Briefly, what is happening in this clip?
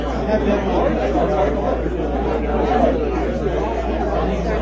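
Crowd chatter: many voices talking at once in a large hall, none picked out, over a steady low hum.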